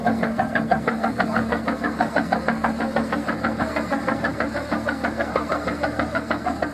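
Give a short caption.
A 1954 Union two-cylinder semi-diesel (hot-bulb) engine in a wooden fishing cutter running under way with its steady, even knocking beat. The sound slowly fades as the boat moves away.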